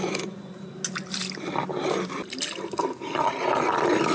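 Water poured from a bowl splashing and trickling over a stone grinding slab and its stone roller as a hand rubs the roller to wash them, louder in the second half.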